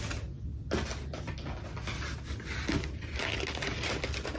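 Packaging being handled and opened: soft rustling and crinkling, with a few brief sharp ticks scattered through.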